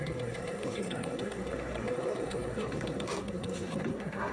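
A car engine running steadily, with faint regular ticking and two sharp clacks about three-quarters of a second apart, a little over three seconds in.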